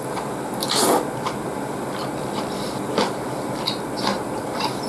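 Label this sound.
eating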